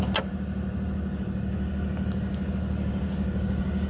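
An engine idling steadily with a low, even hum, and one sharp click about half a second in.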